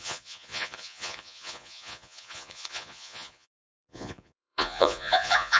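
Paper banknotes being counted by hand, a rapid run of crisp flicks and rustles about four a second that stops after three and a half seconds. A person's voice comes in near the end.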